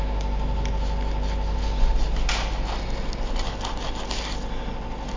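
A kitchen knife slicing through a raw chicken breast on a wooden chopping board to butterfly it, with soft cutting, scraping and rustling strokes, the strongest about two seconds in. A steady hum runs underneath.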